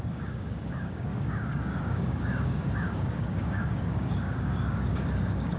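A bird calling in a string of short calls, about two a second, faint over a steady low rumble.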